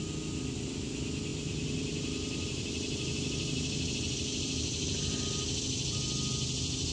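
Cicadas buzzing steadily in a continuous high drone, over a low steady hum.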